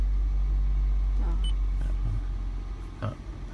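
Steady low rumble inside a car's cabin, with two short high beeps from the dashboard navigation touchscreen as it is pressed, about one and a half seconds in and again near the end.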